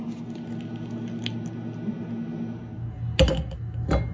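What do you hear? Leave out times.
Fork mashing crumbled white cheese with herbs against a ceramic bowl, a run of quick clicks and scrapes, over a steady low hum.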